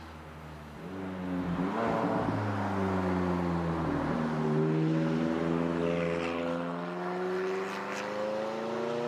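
Sports car engine running hard: the engine note drops as the car slows, bottoms out about halfway through, then climbs steadily as it accelerates away. A car passes by about one and a half to two and a half seconds in, and there are a few short high crackles near the end.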